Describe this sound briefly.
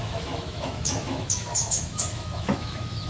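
A broom sweeping the ground in several short, sharp strokes, while chickens cluck in the background.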